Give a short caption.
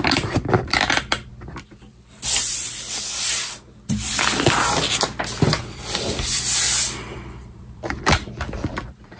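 Clear plastic packaging bag being handled and torn open, crinkling and rustling in repeated bursts, with a few light clicks of the small metal swivel snap hooks between them.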